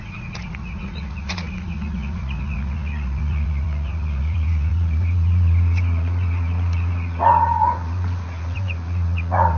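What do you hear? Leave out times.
A flock of young chicks peeping continuously, many high chirps overlapping.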